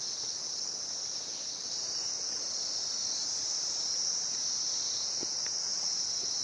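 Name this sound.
insects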